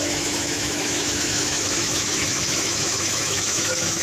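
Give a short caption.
Water poured from a steel bowl into a pan of mutton and potato curry, a faint steady pouring and splashing.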